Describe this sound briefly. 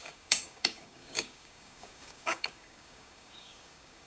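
Irregular light metallic clicks and taps as a parting-off tool is squared up and clamped in a lathe's quick-change tool post with a spanner.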